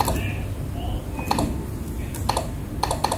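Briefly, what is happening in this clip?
Keys being typed on an ASUS TUF Gaming F15 laptop keyboard: quick runs of light key clicks in three bursts, with short pauses between them.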